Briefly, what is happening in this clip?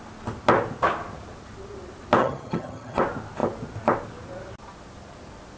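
A kitchen knife chopping on a wooden cutting board: irregular single cuts and short runs of two or three.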